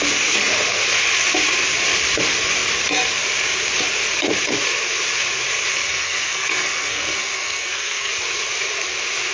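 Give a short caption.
Sliced onions sizzling steadily in hot oil in an aluminium pot over a wood fire.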